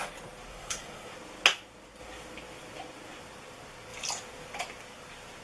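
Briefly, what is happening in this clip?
Kitchen handling sounds at a large metal pot of milk: sugar poured in from a glass, with sharp clinks of glass and utensils against the pot and counter.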